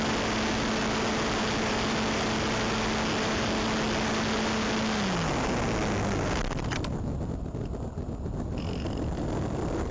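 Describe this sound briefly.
Electric motor and propeller of a Multiplex Cularis model motor glider, picked up by its onboard camera. It runs at one steady pitch under heavy wind rush on the microphone.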